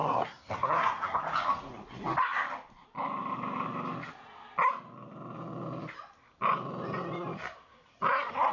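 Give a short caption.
An American bulldog and a bull terrier play-fighting, growling in long rough stretches with short pauses, and a few short barks in between.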